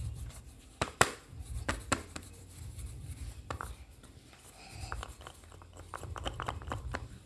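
A plastic toy rolling pin rolled back and forth over a slab of clay on a tile floor: a low rumble with each stroke, several strokes in a row, with scattered sharp clicks, the loudest just over half a second in.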